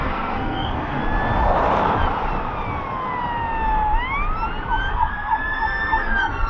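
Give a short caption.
Police car sirens wailing in slow rising and falling sweeps as the cars pass.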